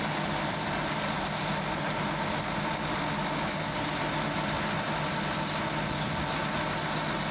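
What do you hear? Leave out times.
Heavy vehicle engines idling with a steady drone and indistinct voices.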